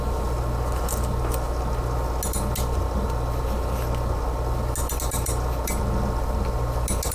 Sound effects > Other mechanisms, engines, machines
MECHRtch-Blue Snowball Microphone Winch, Wind Up, Squeaky, Mechanical Nicholas Judy TDC
A mechanical winch winding up with some squeaking.
squeak, Blue-brand, Blue-Snowball, mechanical, foley, wind-up, winch, squeaky